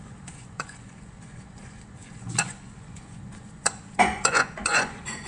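Metal utensil stirring thick okoy batter of small shrimp in a glass bowl: scattered clinks of metal on the bowl, with a busier run of scraping and clinking about three and a half seconds in.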